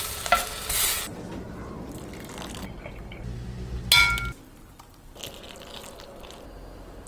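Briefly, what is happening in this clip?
A run of kitchen prep sounds: clinks and taps of chopsticks and utensils against glass and metal dishes, and scattered knocks.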